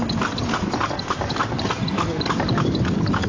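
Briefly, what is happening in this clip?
Horse's hooves clip-clopping in a steady rhythm, over a low rumble.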